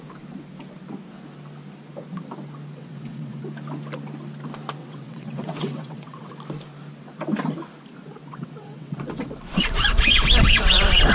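Small clicks and taps of hands handling bait and a hook at a plastic bait bucket, over a low steady hum. About nine and a half seconds in, a much louder rushing noise sets in abruptly.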